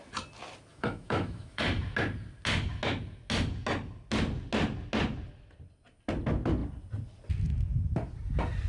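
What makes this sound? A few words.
hammer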